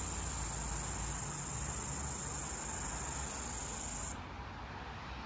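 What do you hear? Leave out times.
Floury baker cicada (Aleeta curvicosta) calling.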